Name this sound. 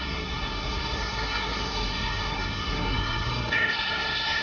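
siren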